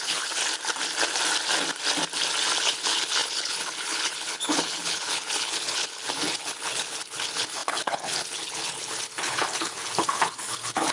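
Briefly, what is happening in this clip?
Peeled potato chunks sizzling steadily as they fry in hot oil in a kadai, with a scattered crackle of spitting oil.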